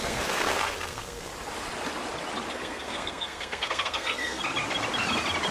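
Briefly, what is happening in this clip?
Ocean surf washing onto a beach.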